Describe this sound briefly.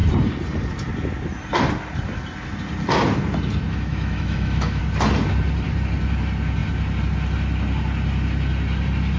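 Compact tractor engine running steadily under load.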